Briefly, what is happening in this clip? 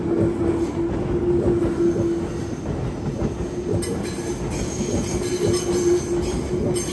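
A JR 211-series electric train passes at close range, its wheels clattering over the rail joints with a steady squeal through the pass.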